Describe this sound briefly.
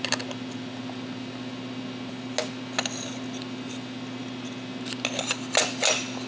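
Light metallic clicks and clinks as a tiny brass 3D-printer nozzle and small tools are handled on a metal fixture plate on a milling machine table.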